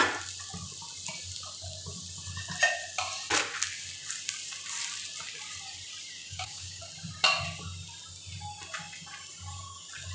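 Paratha sizzling faintly on a hot tawa while a metal spoon spreads ghee over its top, with a few light clicks and scrapes of the spoon against the bread and pan.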